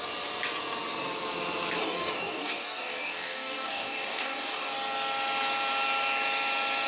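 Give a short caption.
Electric citrus press and vertical slow juicer running together as oranges are pressed and carrots are fed in.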